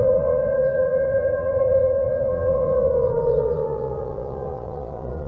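Several outdoor tornado warning sirens, a mix of Federal and A.S.C. sirens, sounding together from a distance. Their tones hold steady as a chord of several pitches for about three seconds, then slide down together and fade somewhat.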